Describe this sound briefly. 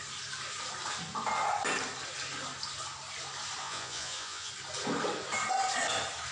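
Fish-roe fritters frying in a wok of hot oil: a few sharp clinks of a metal spatula against the wok over a low sizzle.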